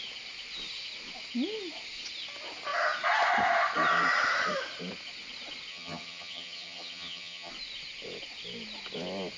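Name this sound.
rooster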